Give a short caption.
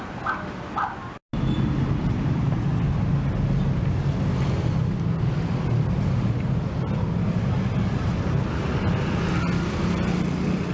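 Dense road traffic, mostly motorcycles and cars, passing close by.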